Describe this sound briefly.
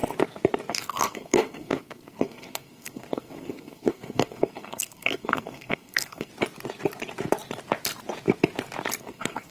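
Close-miked crunching and chewing as a person bites off and chews hard, brittle pieces of a flat 'Turkistan tile' snack.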